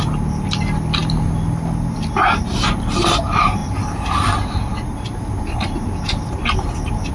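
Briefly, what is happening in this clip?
Eating sounds at close range: chewing and lip smacks while fingers scrape and gather rice across a metal plate.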